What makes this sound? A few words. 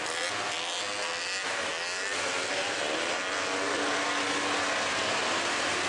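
snowmobile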